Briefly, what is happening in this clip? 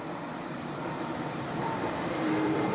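Stuttgart S-Bahn electric trains in an underground station.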